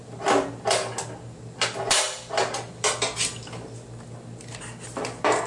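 A centre punch snapping sharply into the stainless steel top of a water cooler once, about one and a half seconds in. Around it come lighter metallic knocks and clatter from the steel top being handled.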